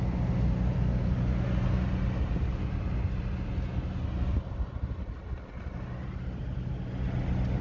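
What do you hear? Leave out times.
A car driving at a steady speed, heard from inside the cabin: a constant low engine drone over road noise.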